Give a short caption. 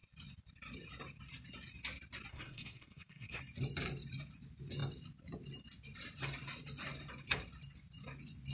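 A cat toy with a small bell jingling and rattling in on-and-off bursts as a cat bats and chases it, with scattered soft knocks and thumps from the play.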